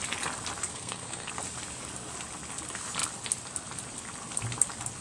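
Pot of lentil and bottle-gourd dal simmering with soft popping bubbles, while a wooden spatula stirs through it and now and then clicks against the cast-iron pot.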